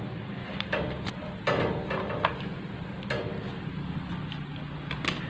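Scattered clicks and knocks of tools and metal tubing being handled during refrigerator repair, a few with a short ringing tail, mostly in the first half, over a steady low hum.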